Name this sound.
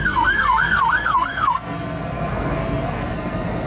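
siren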